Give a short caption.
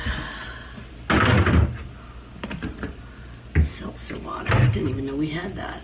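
Glass bottles and aluminium cans knocking and clinking as they are handled out of a refrigerator's bottom drawer and set down on a wooden floor.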